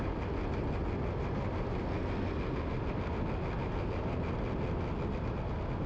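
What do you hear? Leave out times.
Steady vehicle noise of driving along a road: a loud low rumble with engine and tyre noise and a faint rapid pulsing.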